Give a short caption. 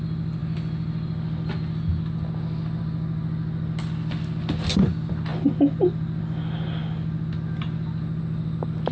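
Steady low hum from a motor or fan. Over it, a kitten pouncing on a feather toy hanging from a carpeted scratching post.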